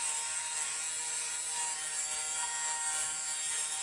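Torras rechargeable electric lint remover running steadily, its small motor humming as it shaves the bobbles off a wool coat.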